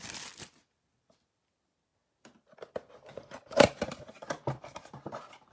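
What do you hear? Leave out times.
Foil trading-card packs and a cardboard Panini Prizm blaster box being handled, rustling and crinkling as the packs are pulled out of the box and stacked.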